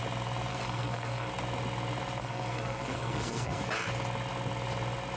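Two fidget spinners spinning freely side by side: a faint, steady whir from their ball bearings, one of which makes a little noise while the other is quieter. Two brief soft noises come near the middle.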